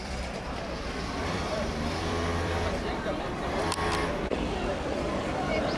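A motor vehicle's engine running close by, its low hum strongest about one and a half seconds in, with people talking around it and two short knocks a little past the middle.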